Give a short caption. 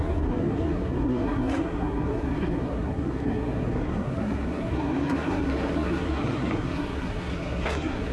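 Steady mechanical hum of escalator machinery.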